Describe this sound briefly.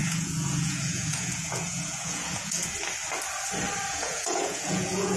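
Sabudana papad sizzling as it fries in hot oil in a kadai, with metal tongs clicking against the pan several times.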